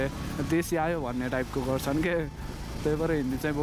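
A man talking continuously over the steady low rumble of a motorcycle being ridden.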